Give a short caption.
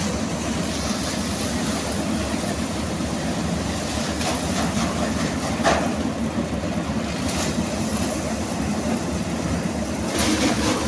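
Tractor-driven paddy thresher running under load as rice sheaves are fed into it: a steady mechanical drone from the spinning threshing drum and the Powertrac Euro tractor's engine, with occasional short rasps as the sheaves are beaten.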